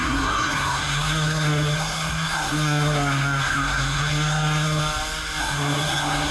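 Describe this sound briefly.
Black & Decker KA168K mouse detail sander running while sanding a wooden tabletop: a steady motor buzz with the sanding pad scrubbing on the wood, its pitch dipping and rising a little as the sander is worked over the surface.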